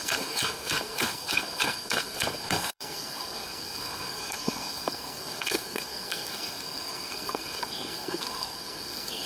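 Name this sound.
mortar and pestle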